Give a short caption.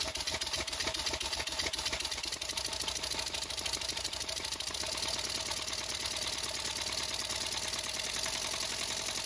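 Homebuilt compressed-air engine running on a test stand: rapid air-driven pulsing under a strong hiss of escaping air.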